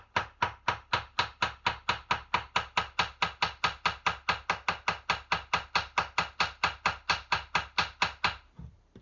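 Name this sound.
hammer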